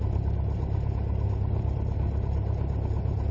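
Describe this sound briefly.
Single-engine light airplane's piston engine and propeller running at low taxi power, heard from the cockpit as a steady drone.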